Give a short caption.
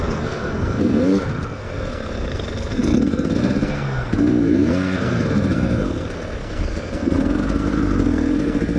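Enduro dirt bike engine revving up and falling back over and over under short bursts of throttle as it climbs a rocky streambed, with the odd knock from the bike on the rocks.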